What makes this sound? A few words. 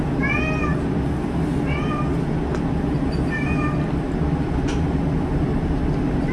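animal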